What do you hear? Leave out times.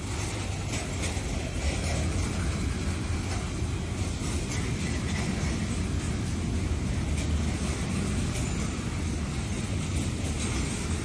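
Freight wagons of an intermodal train, loaded with shipping containers and tank containers, rolling past on the track. A steady low rumble runs throughout, with scattered sharp clicks and clatter from the wheels.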